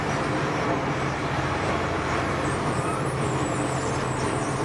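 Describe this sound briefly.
Steady low hum of engines and machinery inside a road tunnel.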